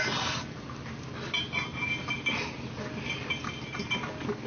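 A pet eating from a metal food bowl, the bowl clinking and briefly ringing as it is nudged, with a sharper rattle just after the start.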